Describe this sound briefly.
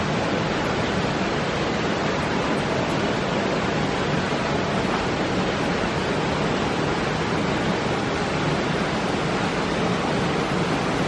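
Steady rush of falling water, like a waterfall or fast stream.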